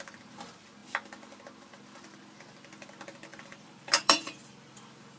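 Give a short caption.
Hands pressing and patting a ball of soft yeast dough flat on a floured wooden board.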